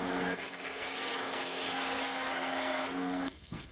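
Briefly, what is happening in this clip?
A belt grinder runs with a steady hum while a steel knife blade is pressed against the belt and lifted off, so the grinding noise swells and drops.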